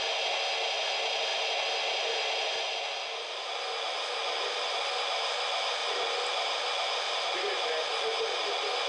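Lionel S2 steam-turbine model's onboard sound system (Legacy RailSounds) playing the locomotive's standing turbine sound through its small speaker: a steady hissing whine that turns brighter about three and a half seconds in.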